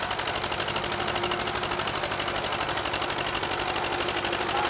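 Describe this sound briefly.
HMT 2511 tractor's two-cylinder diesel engine running steadily with a rapid, even beat as it pulls a fully loaded sugarcane trolley whose wheels are driven from the tractor's PTO shaft. The engine is not being worked hard, because the PTO-driven trolley wheels take much of the load.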